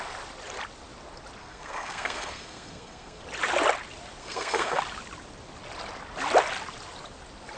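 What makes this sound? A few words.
water splash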